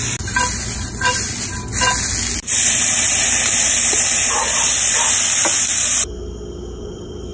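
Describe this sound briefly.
A knife cutting zucchini on a wooden cutting board, a handful of separate knocks.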